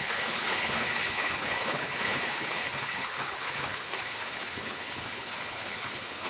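HO scale model train running on the layout track: a steady rushing of wheels on rails, with a thin high whine that fades away late on.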